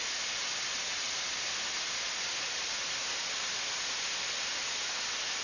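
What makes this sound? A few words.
nitrous discharge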